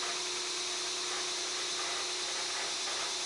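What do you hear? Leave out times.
Belt grinder running steadily: a high, even hiss from the abrasive belt over a steady low hum.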